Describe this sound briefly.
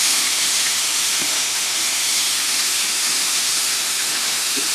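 Floured pork steaks frying in hot oil in a steel pan: a steady, even sizzle.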